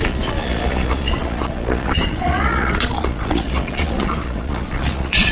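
Metal chopsticks clinking against brass bowls, a handful of separate clinks with brief ringing, the loudest near the end, amid chewing.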